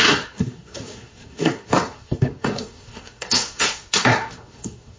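Flat steel pry bar scraping and striking against a plywood subfloor in about a dozen short, quick strokes at an uneven pace, with a pause of about a second before the last couple.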